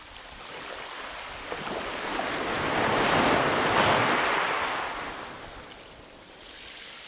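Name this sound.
sea waves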